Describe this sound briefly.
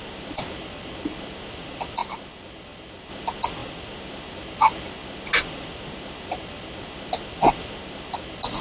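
About a dozen faint, sharp clicks at irregular intervals, some in quick pairs: a computer mouse being clicked.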